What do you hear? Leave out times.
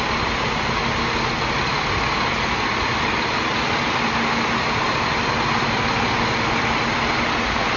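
Scania G440 truck's 13-litre six-cylinder diesel engine idling steadily.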